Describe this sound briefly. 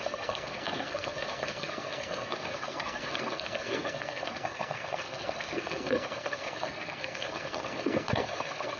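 Thick curry sauce bubbling and sizzling steadily in an aluminium pot. A few sharp knocks and clatters come at intervals.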